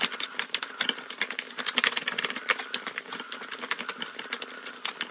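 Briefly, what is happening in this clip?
Minced pork throat and onions sizzling with a quick, irregular crackle in an enamel roasting pan, stirred and scraped with a wooden spatula. The water is cooking out of the onions over turned-down heat.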